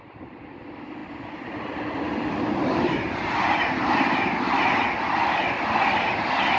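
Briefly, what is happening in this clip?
Electric locomotive-hauled train approaching and running through a station: a swelling rumble and rush of steel wheels on rail with a fast, even clatter over the rail joints.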